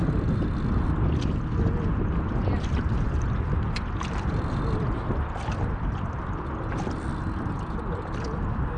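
Steady, rumbling wind noise on the microphone mixed with water moving around a small boat, with a few sharp light clicks scattered through it.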